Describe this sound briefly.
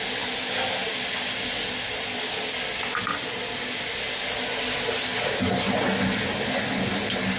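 Water spraying steadily from a handheld shower head onto a wet cat's fur and splashing into a ceramic washbasin.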